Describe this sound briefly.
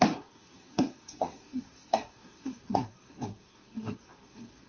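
Screwdriver working the screws of an old electric heater thermostat on its wall box.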